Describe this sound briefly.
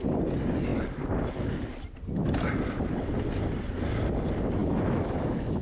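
Wind buffeting the camera microphone on a mountain-bike descent, with the rumble of the bike rolling over the trail. It starts fairly quiet.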